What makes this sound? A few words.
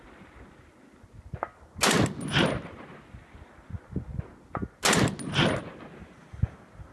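rifle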